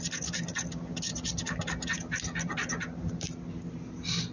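Scratch-off lottery ticket being scratched: quick, repeated scraping strokes on the ticket's coating, several a second. They stop about three and a half seconds in, and a brief soft rustle follows near the end.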